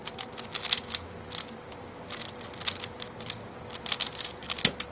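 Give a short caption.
Xin Lexin stickerless 3x3 speedcube being turned fast during a solve, its layers clacking in quick flurries with brief pauses between, over a steady faint hum.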